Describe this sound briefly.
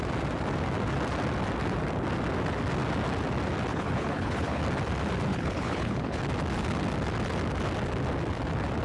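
Wind buffeting the microphone on the open deck of a moving cruise boat, over the steady run of the boat's engine. It is a loud, even rush with a heavy low rumble that doesn't change.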